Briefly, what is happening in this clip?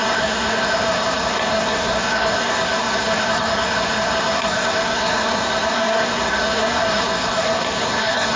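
Nova Galaxi DVR wood lathe running at slow speed.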